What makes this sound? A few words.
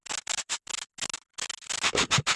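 broom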